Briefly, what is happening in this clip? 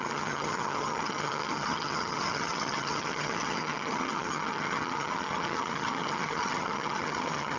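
Model trains running on the layout's track: wheels rolling over the rails with the electric motor's hum.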